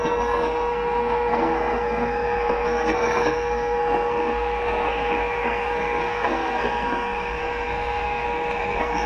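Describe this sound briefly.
Accurascale Class 92 model electric locomotive running along the track, a steady electric hum over a mechanical whirring, with a few brief high squeaks now and then.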